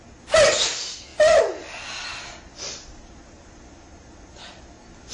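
A woman sneezing loudly twice in quick succession, under a second apart, followed by a few much fainter sounds.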